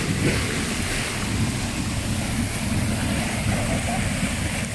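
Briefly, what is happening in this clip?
Steady rush of a small waterfall pouring into a river pool, with wind buffeting the microphone.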